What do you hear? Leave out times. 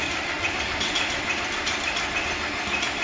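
Turbocharged diesel tractor engine being started from the cab: after a few knocks.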